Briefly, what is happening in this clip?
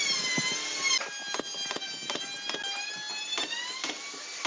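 SOYI pneumatic brad nailer firing into pine slats.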